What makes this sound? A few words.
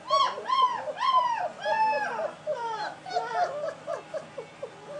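puppy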